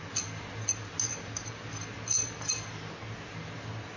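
Light, sharp clinks of a ceramic plate knocked against the rim of a bowl as ground spices are tapped off it: about a dozen scattered taps, the two loudest a little past halfway. A faint steady low hum runs underneath.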